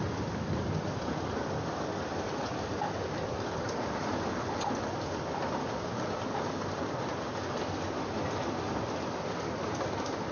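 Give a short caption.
Steady rain falling during a thunderstorm, with low rumbles of thunder several times.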